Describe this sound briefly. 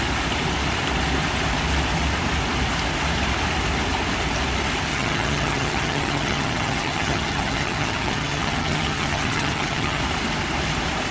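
Steady, even outdoor background noise with no distinct calls or other events.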